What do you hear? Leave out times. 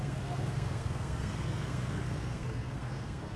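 Street traffic running steadily.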